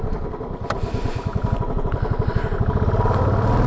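Royal Enfield Standard 350's single-cylinder engine running under way, heard as a rapid, even pulsing beat, with the engine hum growing stronger about three seconds in.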